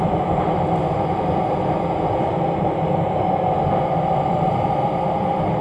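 Steady running noise heard inside the cabin of the Batara Kresna diesel railbus as it rolls slowly at under 30 km/h: an even rumble and hum that holds at one level throughout.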